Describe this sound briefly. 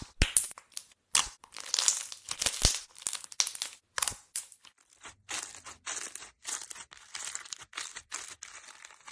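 Hands pressing and squishing slime, giving crisp crackling pops.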